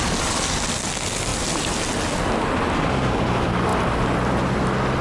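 Wind rushing on the microphone, with a low steady hum coming in about three seconds in.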